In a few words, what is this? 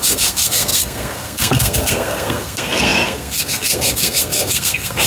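paintbrush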